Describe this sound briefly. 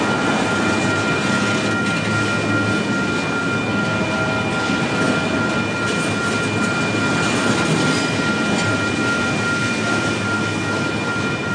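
Freight train of double-stack container well cars rolling past at a grade crossing: a continuous clatter and rumble of wheels on rail.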